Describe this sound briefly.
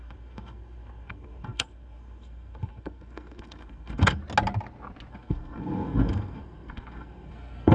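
Small fridge in a camper van being opened.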